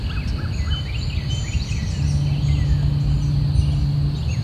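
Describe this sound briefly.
Eastern wild turkey gobbler gobbling over steady songbird chirps and trills in the background.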